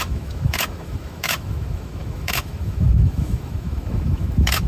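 A utensil tapping against a bowl while someone eats ochazuke: about six light, sharp clicks at irregular intervals, two of them close together near the end.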